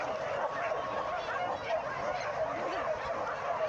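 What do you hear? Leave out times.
A pack of hunting dogs yelping and barking together in a continuous, overlapping din.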